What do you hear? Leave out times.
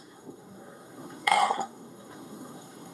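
A glass soda bottle and a drinking glass handled on a wooden table.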